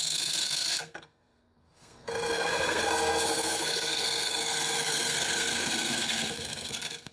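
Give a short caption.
Turning gouge cutting into the face of a wooden platter spinning on a lathe, roughing out the interior.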